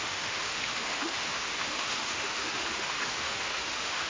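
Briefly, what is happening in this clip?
A creek running steadily, an even rush of water.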